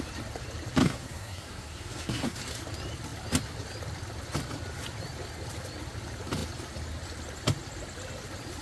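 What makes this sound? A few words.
gourds on table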